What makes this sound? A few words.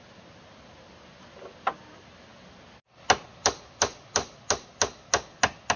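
hammer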